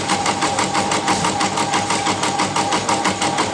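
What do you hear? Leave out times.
YOKO embroidery machine running.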